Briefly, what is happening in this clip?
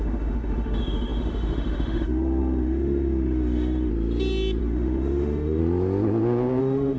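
Kawasaki ZX-10R's inline-four engine under way.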